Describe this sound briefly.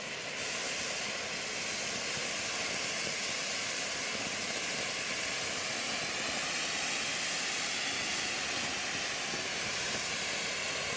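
Bugano/Zink Color Dream firework fountain burning: a steady rushing hiss of spraying sparks that grows gradually louder.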